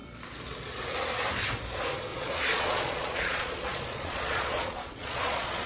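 Trowel scraping thinset mortar across the back of a large porcelain tile panel, in repeated strokes that begin about half a second in.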